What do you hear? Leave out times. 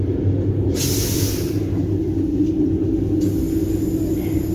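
Steady rumble and hum inside a passenger train.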